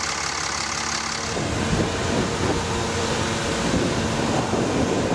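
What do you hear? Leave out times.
Dodge Ram 5500 bucket truck's Cummins diesel engine running.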